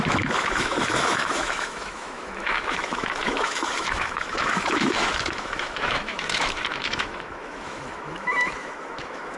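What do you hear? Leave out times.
Water splashing and sloshing in a shallow river, in two rough spells.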